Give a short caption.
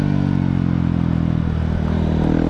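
Yamaha WR155 supermoto's single-cylinder engine through a GP7 Max 4.1 aftermarket exhaust, pulling hard through the gears. The pitch climbs and drops back at each upshift.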